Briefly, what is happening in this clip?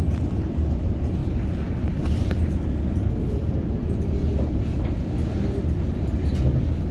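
Steady low rumble of room background noise, with a few faint clicks.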